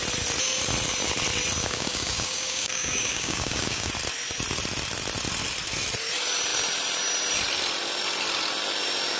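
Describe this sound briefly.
Angle grinder grinding the tapered point of a steel center punch clamped in a vise. It runs up at once to a steady high whine with grinding noise, its pitch sagging slightly as the disc is pressed against the steel.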